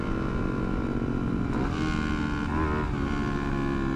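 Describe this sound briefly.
Honda Monkey's single-cylinder four-stroke engine accelerating through the gears.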